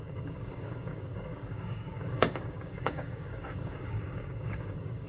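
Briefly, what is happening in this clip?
A few sharp clicks and taps from kitchen utensils and cookware being handled while cooking.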